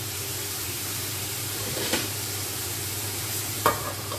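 A glass pot lid set down on a steel wok, a sharp clink just under four seconds in, with a softer knock about two seconds in, over a steady low hum.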